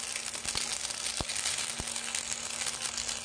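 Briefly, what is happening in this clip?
Spaghetti and chicken masala sizzling in a frying pan, a steady hiss, while silicone-tipped tongs lift and toss the noodles, with a few scattered light clicks of the tongs against the pan.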